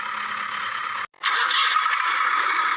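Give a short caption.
Steady, engine-like mechanical whirring with the toy tractor and backhoe loader.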